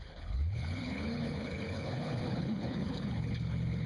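Rock buggy's engine revving up sharply about half a second in, then running hard under load as the buggy crawls up a rock ledge.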